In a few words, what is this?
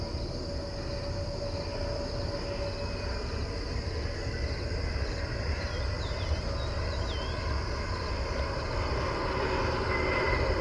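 jet airliner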